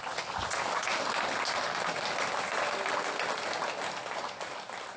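Audience applauding, many hands clapping at once; it starts abruptly, is loudest in the first couple of seconds and gradually dies away near the end.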